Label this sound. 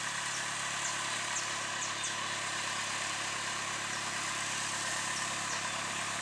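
airplane engine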